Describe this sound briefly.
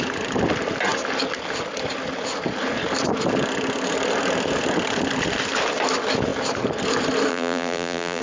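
Giant Talon mountain bike ridden over a dirt singletrack: steady tyre and trail noise, with the bike clattering and knocking over bumps throughout.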